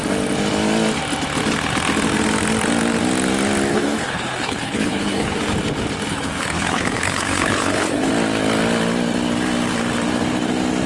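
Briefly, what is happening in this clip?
Honda CRF150 dirt bike's four-stroke single-cylinder engine being ridden, rising in pitch as it revs up several times, over a steady propeller hum from the camera drone following it.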